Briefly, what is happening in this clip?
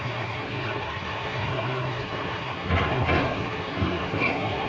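Interior of a moving 81-722.1 metro car: steady running noise with a whine of several level tones from the traction drive.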